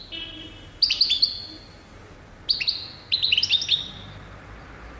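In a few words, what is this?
goldfinch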